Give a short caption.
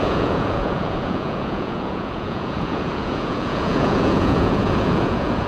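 Sea waves breaking on a sandy beach.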